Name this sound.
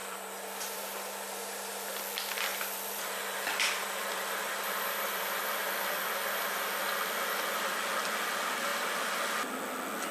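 pouring water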